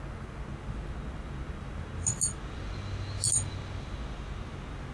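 Two computer mouse clicks about a second apart, each a quick double tick of button press and release, over a faint low hum.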